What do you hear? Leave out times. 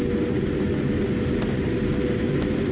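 Passenger jet cabin noise while the aircraft taxis.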